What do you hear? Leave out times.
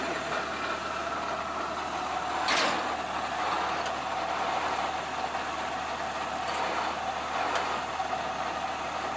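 Combine harvester engine running steadily. A few sharp metallic clicks and knocks stand out.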